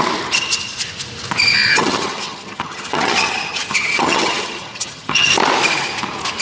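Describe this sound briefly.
Tennis ball struck by rackets in baseline rallies on a hard court: a long series of sharp pocks, with short high shoe squeaks in between.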